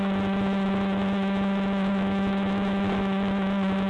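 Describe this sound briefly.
Multirotor drone's electric motors and propellers humming steadily in flight, a single buzzing pitch with many overtones that sags and recovers slightly a couple of times as the throttle shifts.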